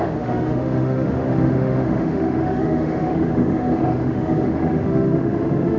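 Outboard motor of a small speedboat running steadily at speed, an even engine drone that holds its pitch.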